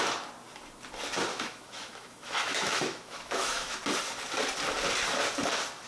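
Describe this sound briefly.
Cardboard box of chewy granola bars being handled: picked up, turned over and set down on a plastic crate, giving several sharp knocks with the rustle of the packed bars in between.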